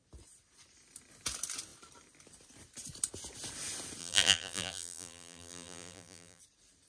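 Handling sounds of food prep on a lap cutting board: rustling and scattered light clicks, with a short cluster of sharp clicks about four seconds in, fading near the end.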